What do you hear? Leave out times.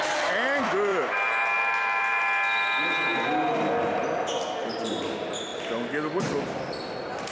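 Game sounds in a gym: a basketball dribbling and bouncing on the hardwood, with voices echoing in the hall.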